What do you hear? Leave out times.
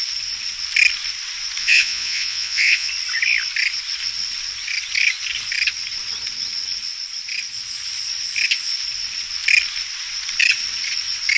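A steady, high-pitched insect trill.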